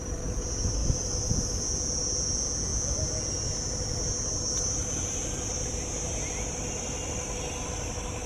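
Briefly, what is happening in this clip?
Steady high-pitched chirring of insects.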